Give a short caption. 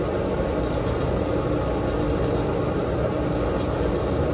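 Dexter T900 front-load commercial washer running mid-cycle: a steady motor hum and drum noise.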